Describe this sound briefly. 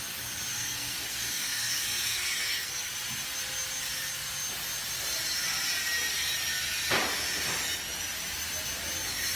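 An electric grinder working metal.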